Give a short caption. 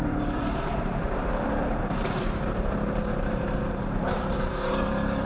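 2016 Ford Mustang GT's 5.0 L V8 running through a Corsa Xtreme exhaust and Stainless Works headers while the car drives, its note shifting in pitch a couple of times as the throttle changes.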